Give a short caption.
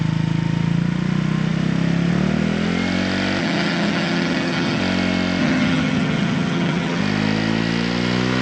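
Honda Vario 125 scooter's single-cylinder four-stroke engine running through a cheap aftermarket standard-style racing exhaust, idling steadily with a quick pulsing beat.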